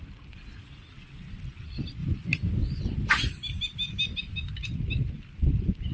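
Wind rumbling on the microphone beside open floodwater. About three seconds in there is a brief sharp swish, followed at once by a quick run of short high chirping notes lasting about a second.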